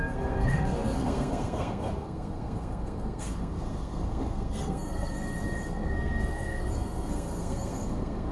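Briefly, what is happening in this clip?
Modern Bombardier Flexity 2 tram running along street track, heard from inside the passenger cabin.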